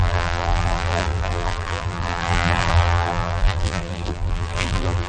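Wind buffeting the microphone over the rush of sea water around a small boat, with a few light knocks.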